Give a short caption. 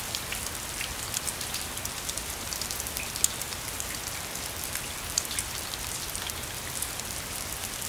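Steady rain falling, an even hiss broken by frequent sharp clicks of single drops hitting nearby.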